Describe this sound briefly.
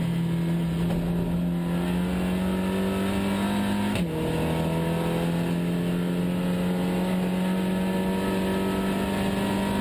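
SEAT Supercopa race car's engine at racing speed, heard from inside the stripped cockpit: revs climbing under load.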